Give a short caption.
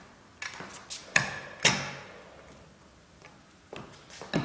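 A hammer striking a steel pull bar and Parky wood floorboards: irregular sharp knocks, single and in quick runs of two or three, some ringing briefly.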